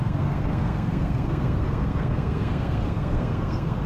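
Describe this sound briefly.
Motorcycle engine running at a steady cruise while riding through city traffic, a continuous low drone with road and traffic noise from passing motorbikes, tuk-tuks and cars.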